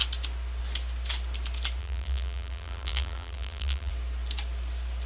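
Computer keyboard being typed on, a scattering of separate keystroke clicks at an irregular pace, over a steady low hum.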